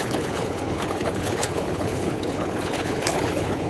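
Steady wind and water noise on an open boat, with a few short, sharp clicks and taps as crabs are handled and measured with a plastic crab gauge.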